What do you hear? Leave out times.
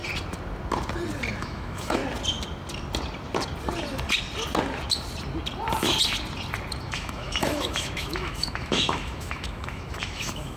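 Tennis rally.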